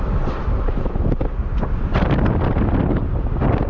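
Wind buffeting the microphone over a steady low vehicle rumble.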